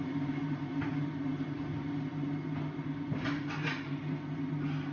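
Morphy Richards electric kettle heating up with a loud, steady hum and rumble. The owner calls it the loudest kettle in the world. A few light knocks come about a second in and again around three and a half seconds.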